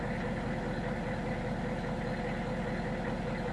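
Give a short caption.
AM General Humvee's 6.5-litre V8 diesel idling steadily after a cold start.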